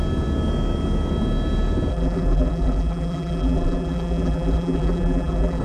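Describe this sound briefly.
Helicopter in flight, heard from on board: steady rotor and engine noise with several constant whining tones over it, unchanging throughout.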